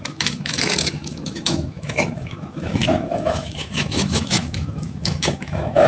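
Knife cutting and scraping a freshwater fish: an irregular run of short scraping, crunching strokes, with a louder one about five and a half seconds in.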